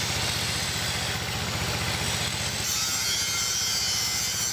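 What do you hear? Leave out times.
Handheld angle grinder with its disc biting into a steel beam of a weighbridge frame: a continuous loud grinding whine and hiss.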